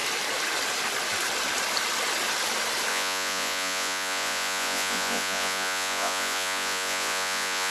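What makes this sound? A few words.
river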